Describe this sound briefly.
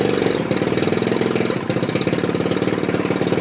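1981 Evinrude 35 HP two-stroke outboard powerhead running with a rapid, even beat on one cylinder, its other spark plug pulled.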